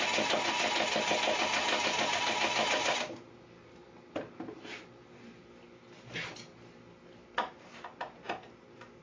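Cordless impact driver hammering a screw home, a rapid rattle that cuts off suddenly about two and a half seconds in. After it come a few light clicks and knocks as the tool and screws are handled.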